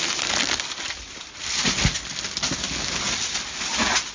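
Plastic wrapping crinkling and rustling as a freshly unpacked mattress is handled, with one dull thump about two seconds in.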